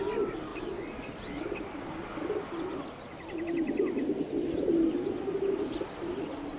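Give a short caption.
Pigeons cooing continuously in overlapping wavering calls.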